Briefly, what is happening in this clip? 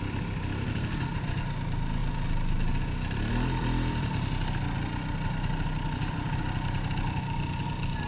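1988 MZ ETZ 250's single-cylinder two-stroke engine running at low speed, heard from on the bike.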